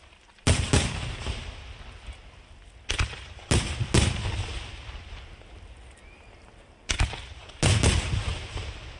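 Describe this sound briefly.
Aerial firework shells bursting overhead.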